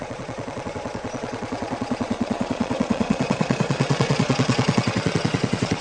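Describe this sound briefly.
Royal Enfield Bullet motorcycles' single-cylinder engines running as the bikes ride past one after another, a rapid even beat with pitch rising and falling as they pass.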